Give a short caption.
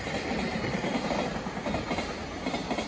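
JR Freight container train hauled by an EF210 electric locomotive passing through at speed, its wheels clacking rhythmically over the rail joints.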